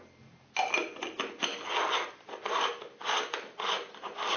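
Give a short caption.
A Chinook 3-cup stovetop espresso maker (moka pot) being screwed together.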